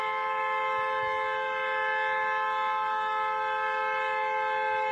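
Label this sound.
car horn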